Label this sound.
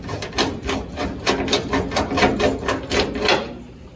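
rivet nut tool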